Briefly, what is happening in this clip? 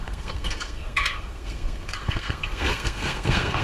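Wind buffeting the GoPro's microphone, with scattered metallic clicks, knocks and rattles from the zip line trolley and harness rigging while the rider hangs at the platform.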